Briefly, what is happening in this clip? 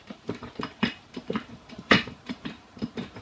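Hydraulic shop press being pumped as its ram comes down.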